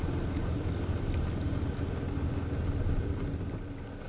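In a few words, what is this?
aircraft engine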